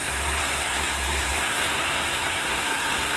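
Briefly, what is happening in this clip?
Saker 4-inch 20-volt cordless mini electric chainsaw cutting thin rounds off an oak log, its chain running steadily through the wood.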